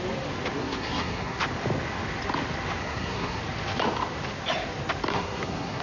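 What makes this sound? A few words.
tennis ball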